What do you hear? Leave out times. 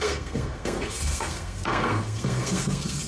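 Water running from a kitchen tap into a sink, coming in uneven spurts.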